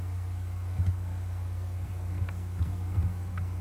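A few separate computer keyboard keystrokes: one about a second in, then a quick handful near the end, over a steady low hum.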